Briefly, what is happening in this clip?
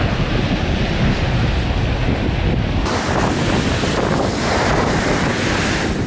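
Wind blowing on the microphone over the steady wash of surf breaking on the shore.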